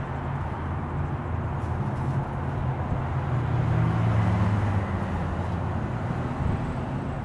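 Steady distant engine drone over outdoor background noise, with a low hum that swells about four to five seconds in.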